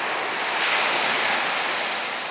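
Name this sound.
ocean waves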